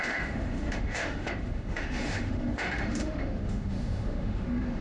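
Clattering and clinking of hard objects, with several sharp clanks in the first three seconds and fewer after, over a steady background hubbub.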